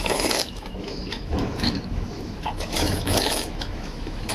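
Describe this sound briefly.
Slurping broth and glass noodles from a porcelain bowl held at the lips.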